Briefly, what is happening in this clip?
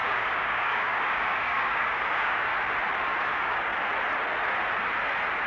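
Steady crowd noise from a boxing arena, an even roar with no distinct events, heard through an old fight-film soundtrack.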